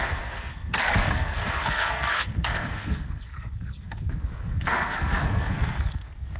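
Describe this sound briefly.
Concrete being mixed by hand: a long-handled hoe scraping and dragging wet concrete and gravel through a plastic mortar tub.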